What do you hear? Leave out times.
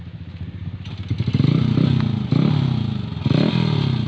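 Dirt bike engine running.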